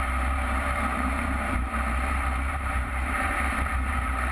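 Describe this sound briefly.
Jet boat's engine running steadily at speed, with no letting up.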